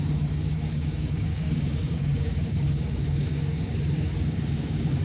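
Diesel semi-truck engines idling, a steady low rumble. A high chirping pulses about four times a second and stops shortly before the end.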